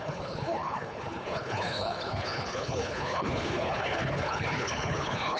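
Basketball being dribbled on a hardwood gym floor, with spectators' voices and shouts in the gym throughout.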